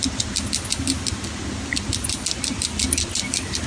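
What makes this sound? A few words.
bracelets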